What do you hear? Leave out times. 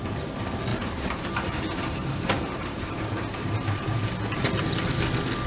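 Motorized Lego Holiday Train running laps of plastic track on a trial run, driven by a Power Functions motor fitted in its tender.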